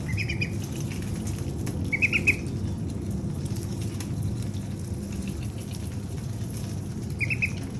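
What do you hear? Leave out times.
White domestic ducks pecking and nibbling at a hand-held watermelon slice, their bills making scattered small clicks and taps.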